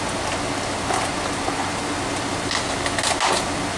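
Plastic shrink-wrap on a DVD case being picked at by hand: a few sharp crackling clicks, the loudest about three and a half seconds in.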